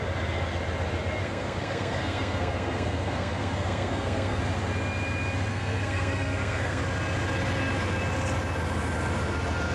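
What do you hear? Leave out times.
Amtrak passenger train reversing slowly past at close range.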